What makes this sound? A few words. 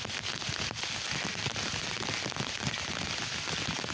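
rain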